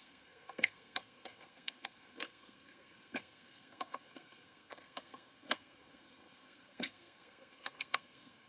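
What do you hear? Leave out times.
Irregular sharp metallic clicks and taps of hand tools and parts being handled on a small diesel engine's fittings and oil pipe, coming at uneven intervals.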